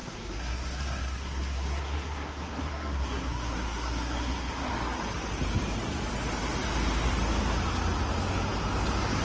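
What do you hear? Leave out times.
Road traffic: a heavy vehicle's engine running close by, steady and low.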